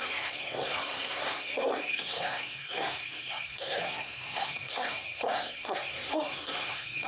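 A spoon scraping and clinking against an aluminium saucepan, about twice a second, as sliced nux vomica (kuchla) seeds are stirred while frying in desi ghee, over a steady high hiss.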